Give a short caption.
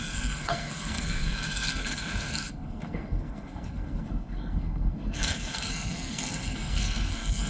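Oily pump parts handled and knocked against a plastic tray.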